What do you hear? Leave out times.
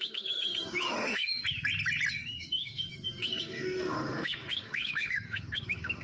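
Several songbirds singing at once.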